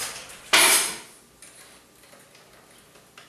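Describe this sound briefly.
Someone rummaging: rustling of paper and knocks and clatter of a keyboard and small objects moved about on a stone kitchen counter, in irregular bursts with short pauses between them.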